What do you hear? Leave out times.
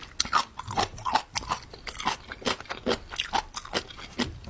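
Close-miked chewing of crunchy jellyfish.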